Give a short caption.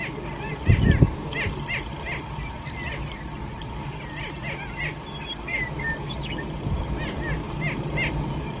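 Birds calling on open grassland: many short, quick chirping calls, scattered and overlapping all through.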